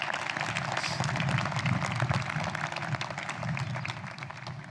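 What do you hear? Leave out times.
Crowd applauding.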